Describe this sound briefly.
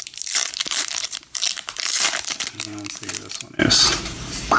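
Foil wrapper of a Topps baseball card pack being torn open and crinkled by hand.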